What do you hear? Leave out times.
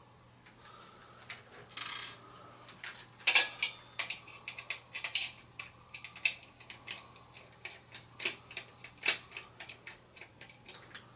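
Ceiling fan light kit being fitted by hand to the fan's switch housing: irregular small metallic clicks, taps and rattles of screws and metal parts.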